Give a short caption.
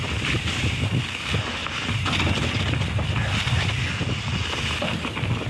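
Mountain bike descending a muddy trail, heard from the rider's camera: wind buffeting the microphone over steady tyre noise, with the bike rattling and knocking over rough ground.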